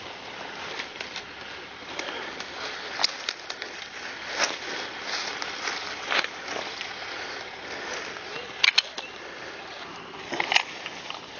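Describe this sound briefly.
Footsteps crunching through brush and loose rock, with scattered clicks and knocks.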